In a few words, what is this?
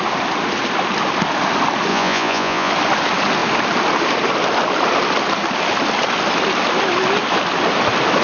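stream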